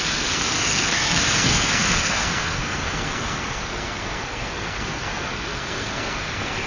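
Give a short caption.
Steady hiss of heavy, wet falling snow and slush.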